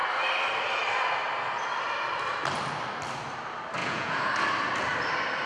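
Futsal ball being kicked and bouncing on a wooden sports-hall floor: a series of sharp thuds echoing in the large hall, the loudest a little under three seconds in.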